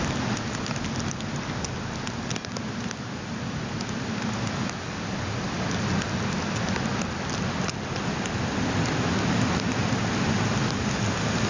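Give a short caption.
Hurricane-force wind and driving rain, with the wind rumbling and buffeting on the microphone in gusts that rise and fall.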